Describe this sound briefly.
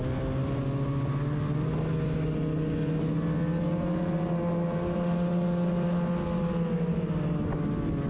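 A vehicle engine running continuously.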